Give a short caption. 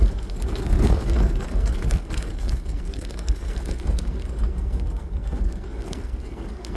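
Jeep Wrangler driving on a gravel road, heard from inside the cab: a steady low rumble of engine and tyres, with irregular knocks and jolts as it rolls over the gravel and bumps.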